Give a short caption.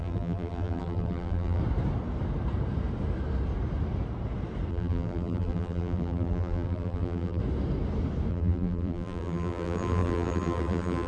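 Rumble of a 7 subway train pulling away along elevated track.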